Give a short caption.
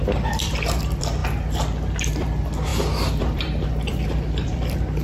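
Small wet mouth and utensil sounds of people eating: scattered clicks, smacks and light taps of chewing and spoons on plates, over a steady low hum.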